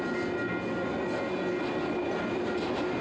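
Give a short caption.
Freight cars of a Union Pacific mixed freight train rolling past: a loud, steady rumble of steel wheels on rail with clicking from the rail joints.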